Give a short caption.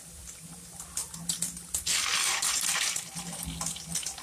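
Pork meatballs deep-frying in a wok of hot oil.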